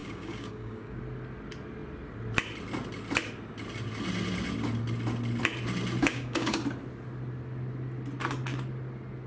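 Juki industrial sewing machine stitching in two short runs, the second about halfway through and a few seconds long, over a steady low motor hum. A few sharp clicks fall between and during the runs.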